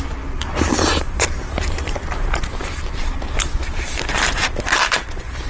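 Close-miked eating sounds of soft cream-topped cupcakes eaten with a spoon: many small wet mouth clicks and smacks, with two short crinkling or scraping sounds, about half a second in and about four and a half seconds in, from the spoon and the paper cupcake liner.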